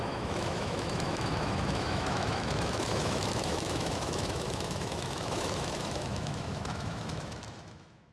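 Low rumbling noise with a faint steady high whine, fading out near the end.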